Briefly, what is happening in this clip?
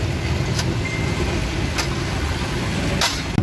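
Steady rumble of passing street traffic, with a few sharp metallic clicks of serving tongs clacking against the meat trays.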